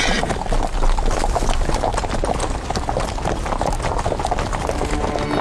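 Hooves of a group of cavalry horses clopping and stamping irregularly on a dirt track, with a horse whinnying at the very start.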